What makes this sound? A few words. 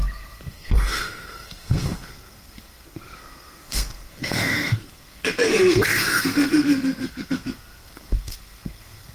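hand slap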